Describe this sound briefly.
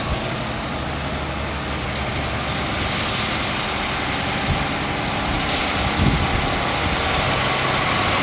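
Heavy-haul MAN tractor unit's diesel engine running at low speed as it hauls an oversized load past on a many-axle modular trailer, with tyre noise from the trailer's many wheels. The sound grows steadily louder as the rig comes close.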